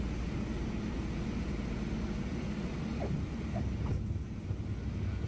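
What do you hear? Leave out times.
Light single-engine propeller airplane's engine and propeller running at low power, heard from inside the cockpit, with air rushing past during landing and rollout.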